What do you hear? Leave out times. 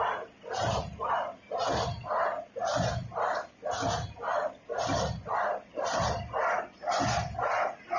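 High-speed paper straw making machine running at speed.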